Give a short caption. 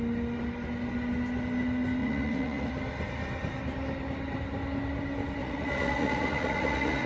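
Class 319 electric multiple unit's traction motors whining under power, the whine climbing slowly and steadily in pitch as the train gathers speed, over the rumble of wheels on track.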